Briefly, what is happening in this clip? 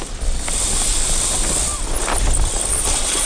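Wind buffeting the microphone in a low, uneven rumble over a faint hiss.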